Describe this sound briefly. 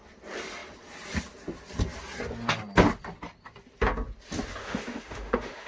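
Unpacking noises: cardboard box flaps and inserts and plastic wrapping rustling and crinkling, with scattered knocks and thuds as plastic-wrapped stainless steel cookware is handled.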